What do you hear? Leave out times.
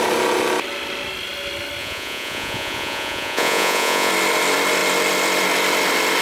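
Electric jigsaw sawing through the wooden panel of a cabinet: a steady motor whine over the blade's rasp through the wood, heard in several short stretches that change abruptly in pitch and loudness.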